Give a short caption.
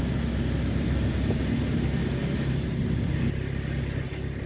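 A vehicle engine running steadily at low revs: a low, even hum with a haze of road noise.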